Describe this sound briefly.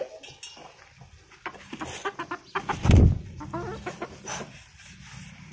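Aseel chickens clucking in short calls.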